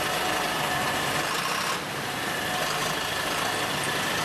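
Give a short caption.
Steady engine-like hum of running machinery, holding several constant tones.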